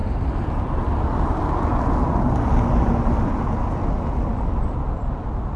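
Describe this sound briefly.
City road traffic: cars driving over a cobbled road.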